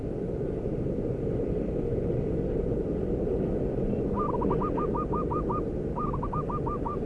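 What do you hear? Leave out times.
Steady low rumble throughout.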